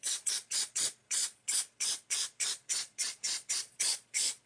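Aerosol can of Halfords electrical contact cleaner sprayed onto a circuit board in quick short bursts, about four hisses a second.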